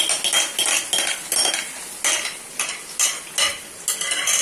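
A utensil scraping and knocking against a glass bowl, irregular clinks about two or three a second, as thick frittata mixture is scraped out into a hot frying pan. A light sizzle of the hot oil runs underneath.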